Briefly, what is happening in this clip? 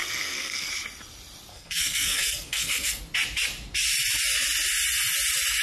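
Dental high-speed air-turbine handpiece running with its water spray, a hissing whine.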